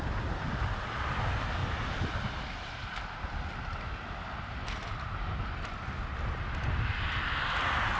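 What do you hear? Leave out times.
Wind rumbling and buffeting on a bike-mounted camera's microphone while cycling, with road traffic noise.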